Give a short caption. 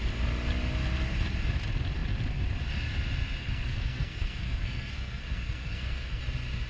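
A BMW R1200GS Adventure's boxer-twin engine heard from the rider's seat under heavy wind noise on the microphone.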